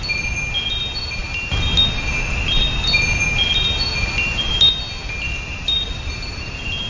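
Chimes ringing softly: many short, high, bell-like notes overlapping in an uneven, unmetered stream, typical of wind chimes.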